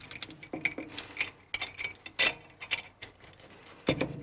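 Metal T-bolts clicking and scraping as they are worked by hand into the T-slots of a metal fixture plate on a lathe cross slide. The bolts fit snugly. Irregular clicks run throughout, with a sharper knock about two and a half seconds in and a cluster of louder knocks near the end.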